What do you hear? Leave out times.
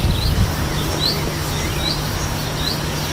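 Countryside ambience.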